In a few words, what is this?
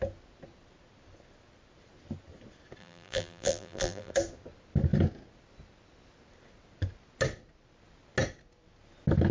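U-joint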